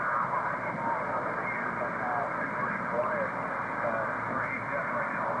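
HF single-sideband radio receive audio played through the Heil Parametric Receive Audio System equalizer: steady band static with a weak voice from a distant amateur station faintly heard underneath. The sound is cut off sharply at top and bottom by the receiver's narrow voice filter.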